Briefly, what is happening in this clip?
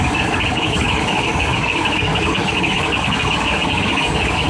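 Muddy floodwater rushing over the edge of a flooded concrete causeway, a steady wash of noise, with insects chirring in a rapid, even high-pitched pulse above it throughout.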